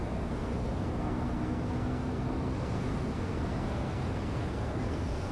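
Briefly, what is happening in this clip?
Tuned KTM RC 390's single-cylinder engine running steadily at highway cruising speed, its pitch drifting slightly up and down, under heavy wind rush on the onboard microphone.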